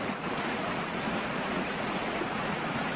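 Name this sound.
stream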